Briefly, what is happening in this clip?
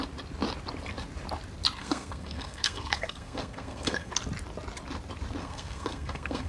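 Close-up eating sounds: crisp crunching bites into raw green Thai eggplants and chewing, an irregular run of sharp crunches and wet clicks with a few louder bites.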